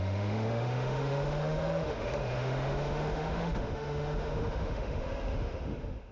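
BMW K1600B's inline six-cylinder engine accelerating from a stop through the gears. The pitch climbs and drops back at each of about three upshifts, with heavy wind rush over the microphone. The sound cuts off abruptly near the end.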